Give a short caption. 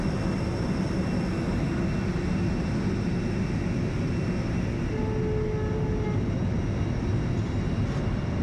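Steady airport apron noise from parked jet airliners and ground equipment: a continuous drone with a thin high whine running through it, typical of an airliner's auxiliary power unit.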